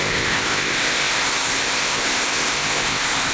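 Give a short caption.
Motorcycle engine heard from the rider's position under heavy wind noise on the microphone.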